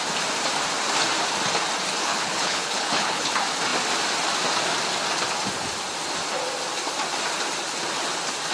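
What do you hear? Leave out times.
Heavy rain pouring down in a strong storm, a dense, steady hiss of falling water.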